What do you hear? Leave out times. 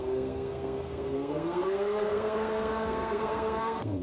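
Kawasaki ZX636's inline-four engine revved on its stand. It is blipped up and down a few times, climbs and dips.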